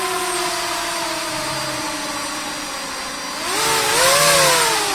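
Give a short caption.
DJI FPV drone's motors and propellers whining over a rushing hiss.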